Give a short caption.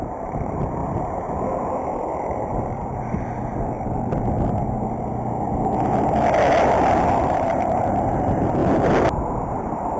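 Wind rumble and tyre noise of a BMX bike rolling along a concrete sidewalk, with motor traffic passing on the road alongside.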